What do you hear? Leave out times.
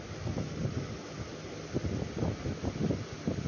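Indistinct voices talking in irregular bursts over a steady mechanical hum.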